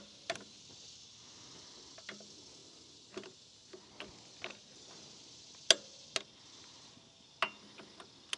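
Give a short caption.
Click-type torque wrench on the cylinder head bolts of a Kohler engine, set to 15 foot-pounds. Sharp, scattered clicks come in quick runs of three or four as the wrench ratchets, with single clicks between them as it reaches the set torque.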